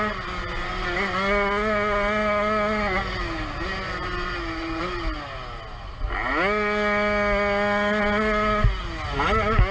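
Jawa 50 Pionýr's small single-cylinder two-stroke engine at high revs under racing throttle. The revs fall away for a couple of seconds around the middle as the throttle is closed, then climb sharply back up about six and a half seconds in and hold before dropping again near the end.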